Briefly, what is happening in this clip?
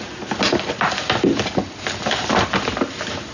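Paper and stitching project materials rustling and crinkling as they are handled and rummaged through: an irregular run of crackles and light taps.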